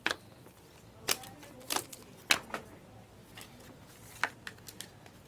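Trading cards being flipped through by hand, one at a time off a stack: irregular short, crisp clicks and snaps as each card slides off the next.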